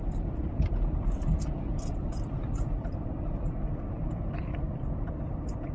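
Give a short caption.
Steady low road and engine rumble inside a moving car's cabin, with scattered sharp clicks and rattles.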